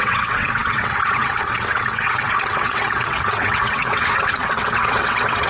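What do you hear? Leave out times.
Thin streams of water falling from a row of small spouts into the basin of a homemade tabletop waterfall fountain, a steady splashing trickle.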